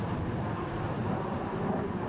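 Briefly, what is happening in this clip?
Saab 35 Draken's afterburning turbojet running in afterburner during a display pass: a steady, loud jet roar.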